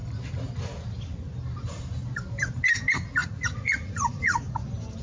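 Young puppy whimpering: a quick run of about a dozen short, high squeaks packed into two seconds in the middle, several sliding down in pitch.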